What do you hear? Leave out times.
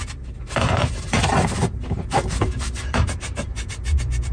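A cloth towel rubbing and wiping over a cast iron Dutch oven lid, with sharp knocks and clinks as the iron is handled on a glass cooktop.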